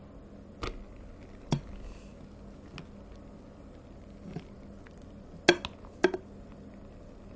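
Thick marshmallow mixture poured from a glass bowl into a plastic piping bag standing in a plastic cup, heard as a handful of sharp clicks and taps of bowl and plastic over a low steady hum; the loudest tap comes about five and a half seconds in.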